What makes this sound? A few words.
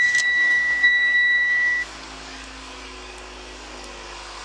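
car engine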